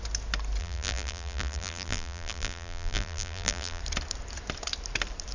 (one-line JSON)
{"title": "Cour du Bas - ça goutte", "date": "2013-02-17 11:48:00", "description": "Au matin sous le soleil, la neige fond et libère ses gouttes.", "latitude": "47.96", "longitude": "6.83", "altitude": "498", "timezone": "Europe/Paris"}